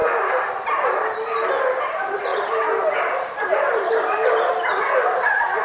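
A pack of hunting dogs baying without a break, several voices overlapping with yips mixed in: the sound of the pack giving tongue on a wild boar.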